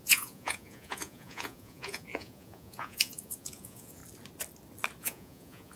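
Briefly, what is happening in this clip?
Close, crunchy chewing and biting of a flaky, crisp-layered pastry: a dense, irregular run of small sharp crackles.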